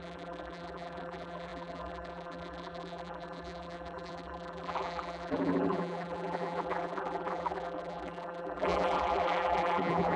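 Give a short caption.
Heavy weapons fire from shelling by tank cannons and anti-aircraft guns.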